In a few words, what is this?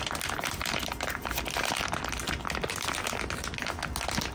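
food packaging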